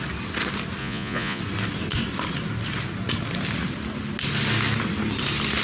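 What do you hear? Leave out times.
Long-handled digging tool chopping into garden soil.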